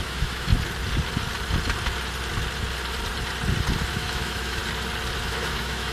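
Tractor engine running steadily while driving an inter-row rotavator through the soil between crop rows, with a few irregular low thumps.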